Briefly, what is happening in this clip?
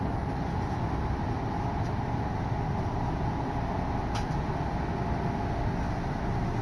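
Odakyu Odawara Line commuter train running at speed, heard from inside the carriage.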